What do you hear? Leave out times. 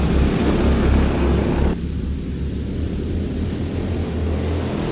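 Several small single-cylinder go-kart engines running hard as the karts race around a dirt oval, a steady buzzing drone.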